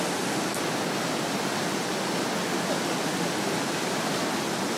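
Small mountain stream cascading over rocks: a steady rush of water, with a single short click under a second in.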